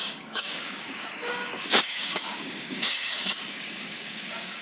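Compressed air hissing through a hose and spark-plug-hole adapter into cylinder 4 of a Chevrolet Opala four-cylinder engine during a head-gasket leak test. A steady hiss runs under several short, louder blasts of air.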